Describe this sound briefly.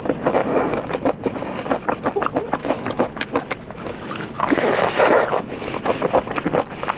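Close-miked chewing of crispy fried chicken: a run of sharp crunches and wet mouth clicks.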